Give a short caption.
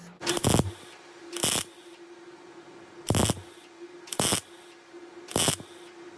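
MIG welder stitch-welding a patch seam on the steel body panel of a 1969 Plymouth Road Runner.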